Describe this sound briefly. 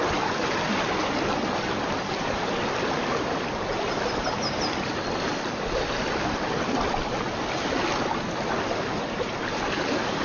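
Aquarium water bubbling and trickling steadily, from an air stone's stream of rising bubbles.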